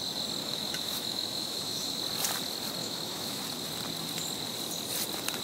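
Insects in the woods keeping up one steady, high-pitched trill. A few short clicks stand out, the loudest about halfway through and two more near the end.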